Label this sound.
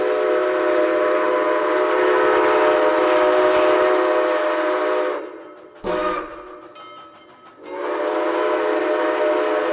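steam whistle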